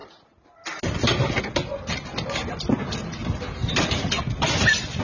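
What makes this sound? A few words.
metal cage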